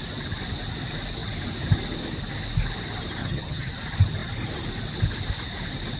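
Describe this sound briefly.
Crickets trilling steadily at a high pitch, with a rhythmic pulsing over the steady trill.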